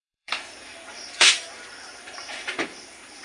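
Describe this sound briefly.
Rose-ringed parakeet (mithu) giving a few faint, short chirps.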